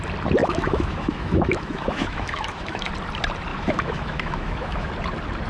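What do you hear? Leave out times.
Shallow stony stream trickling and gurgling, with sharp splashes from a dog wading through it and dipping its muzzle into the water.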